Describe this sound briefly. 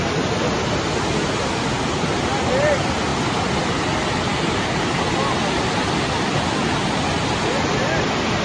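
Waterfall cascading down a tall, tiered rock face.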